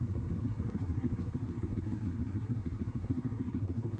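Honda Grom's 125 cc single-cylinder engine idling steadily at a stop.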